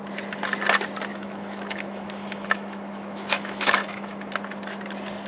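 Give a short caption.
Light, irregular clicks and ticks from a hand-turned 3D-printed plastic cutaway model of a sleeve-valve cylinder as its crank, piston and sleeve move, over a steady low hum.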